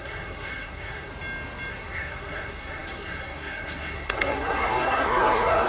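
A railroad grade-crossing warning bell rings steadily. About four seconds in, a diesel locomotive's multi-chime air horn starts sounding from the approaching train and gets louder.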